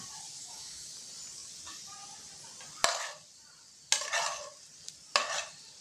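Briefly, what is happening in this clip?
Cashews and raisins fried in hot ghee sizzling with a steady hiss as the pan is tipped.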